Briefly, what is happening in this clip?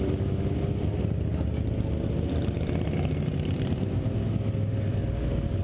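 A procession of motorcycles riding past one after another, several engines overlapping, their notes rising and falling as each bike accelerates and goes by.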